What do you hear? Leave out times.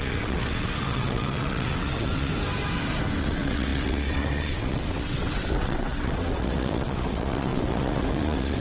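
Honda CBR250R single-cylinder engine running while the motorcycle is ridden, its pitch rising and falling with the throttle, under steady wind rush on the microphone.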